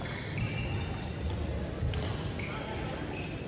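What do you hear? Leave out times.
Badminton racket strikes on a shuttlecock in a large gym hall.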